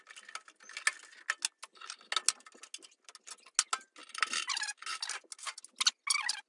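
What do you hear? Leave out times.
Fast-forwarded sound of a microwave oven being taken apart by hand: a rapid, jumbled run of clicks, ticks and clinks from screws, screwdriver and sheet-metal parts.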